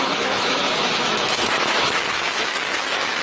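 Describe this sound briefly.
Sunwing Never Ending Fountain (SW-F2008) ground fountain firework burning with a steady spray of sparks.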